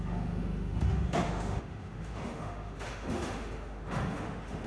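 Two loud thuds about a second in, typical of heavy plastic equipment cases being set down and stacked, over a steady low machine hum that stops just under two seconds in. After that come a few softer rustles and knocks.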